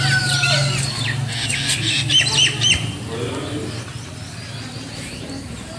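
Birds calling outdoors: scattered short chirps, with a quick run of several curved calls about two seconds in, over a faint low hum that fades early on.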